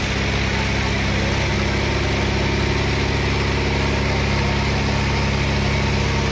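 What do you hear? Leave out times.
Two diesel tractors, an Eicher 557 and a Swaraj 855, running hard at high revs under full load in a tug-of-war pull, their rear tyres spinning on the road. The engine note holds steady.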